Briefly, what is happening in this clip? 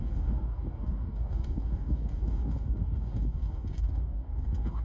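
Car cabin noise while driving at low speed on a paved street: a steady low rumble of engine and tyres heard from inside the vehicle.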